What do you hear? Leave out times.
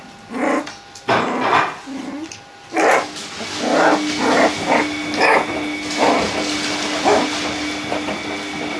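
Puppies yapping and growling at each other in play.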